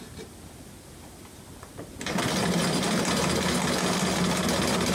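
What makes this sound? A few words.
sewing machine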